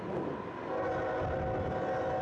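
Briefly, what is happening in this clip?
Norfolk Southern freight train's diesel locomotives approaching and passing a grade crossing.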